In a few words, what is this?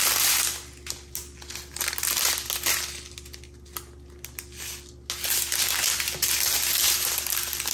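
plastic bag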